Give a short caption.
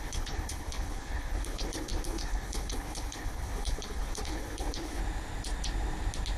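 Irregular bunches of short, sharp button clicks as the camera's on-screen menu controls are pressed to step through exposure settings, over a low steady hum.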